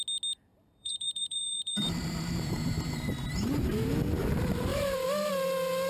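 Vortex 230 Mojo quadcopter's beeper sounding in rapid high-pitched pulses, then cutting off about two seconds in as the quad's motors spin up. The motor whine rises in pitch and settles into a steady hum as the quad lifts off.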